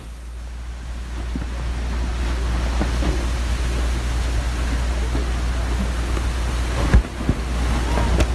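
Boat in dense brash ice: a steady low rumble of engine and wind on the microphone, with crunching and knocks of ice against the hull. The loudest knock comes about six and a half seconds in, with another near the end.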